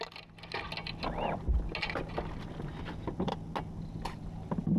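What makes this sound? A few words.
outboard motor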